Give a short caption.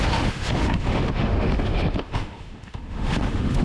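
A dog running through dense ferns and dry brush, heard from a GoPro on its harness: fronds and twigs scrape and crackle against the camera, over the thud of its paws on the ground. The noise is loud and uneven and drops off briefly several times.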